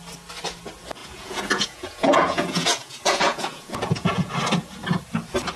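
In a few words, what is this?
cordless drill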